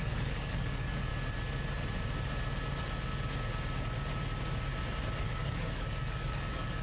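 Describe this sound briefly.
Steady, loud helicopter cabin noise: the engine and rotor droning without change.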